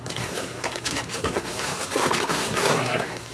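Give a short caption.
Paper and cardboard rustling and crinkling as old paper envelopes and booklets are handled and shuffled in a cardboard box, with irregular small clicks and scrapes.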